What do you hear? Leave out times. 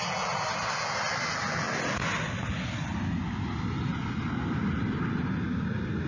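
Boeing 727 cargo jet's three rear-mounted turbofans at takeoff power, growing steadily louder as the plane rolls down the runway toward the listener.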